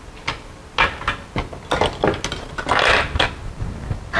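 Plastic refrigerator parts and their wires being handled and set down on a wooden bench: scattered light clicks and knocks, with a louder clatter about three seconds in.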